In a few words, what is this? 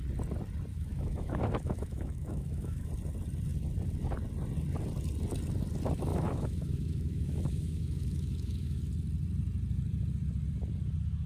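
propeller plane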